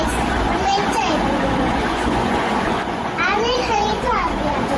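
Children's high voices chattering and calling out in short bursts over a steady background noise.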